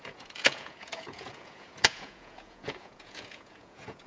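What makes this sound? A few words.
log splitting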